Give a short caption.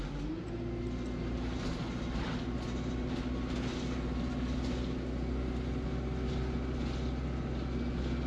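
Diesel engine and automatic gearbox of a single-deck bus heard from inside the passenger saloon.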